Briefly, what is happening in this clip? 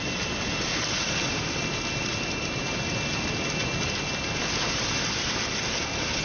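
Heavy machinery running steadily as a Superior 48-inch Razertail truck unloader takes asphalt millings dumped from a bottom-dump semi-trailer.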